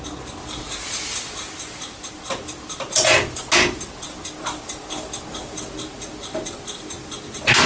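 Ratchet screwdriver with an extension bar driving motherboard screws into a PC case, with faint, even ticking and a few sharp metallic clicks, the loudest about three to three and a half seconds in and again about seven and a half seconds in.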